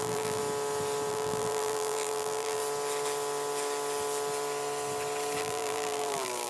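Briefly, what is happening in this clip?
Electric Sun Joe pressure washer running, its motor giving a steady whine over the hiss of the spray hitting the wooden slats of a crate.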